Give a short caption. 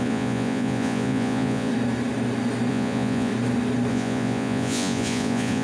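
Steady low electrical hum of an appliance in the room.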